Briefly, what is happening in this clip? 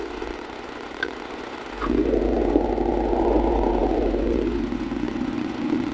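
Close-miked crunching and gritty grinding as pieces of baked clay pot are bitten and chewed.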